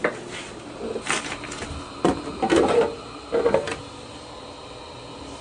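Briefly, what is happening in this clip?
Handling noise of a vacuum-sealed plastic steak bag.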